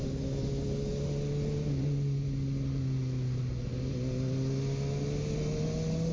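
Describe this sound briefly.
Kawasaki Ninja ZX-6R's inline-four engine running under way through an Akrapovic exhaust.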